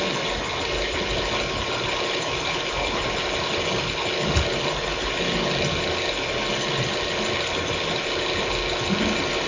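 Steady background hum and hiss, with a single short click about halfway through.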